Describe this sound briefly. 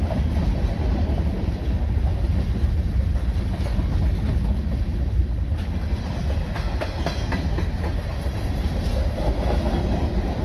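Freight train's covered hoppers and tank cars rolling past, a steady heavy rumble of steel wheels on the rails with repeated clicks as the wheels pass over the track.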